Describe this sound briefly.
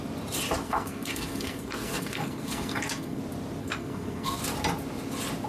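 A spatula scraping and tapping against the stainless steel bowl of a stand mixer: a series of short, irregular scrapes and clicks over a faint steady hum.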